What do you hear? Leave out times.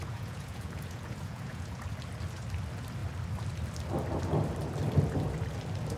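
Steady summer rain falling.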